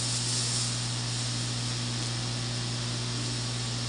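Steady low hum with a constant hiss over it, unchanging throughout, with no other events.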